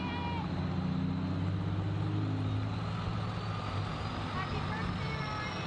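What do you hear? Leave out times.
A slow procession of cars and pickup trucks driving past close by, their engines rumbling steadily, with short horn toots along the way.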